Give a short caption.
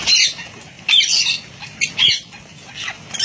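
Parrots chirping and squawking: runs of many short, shrill calls overlapping one another, with brief lulls between the runs.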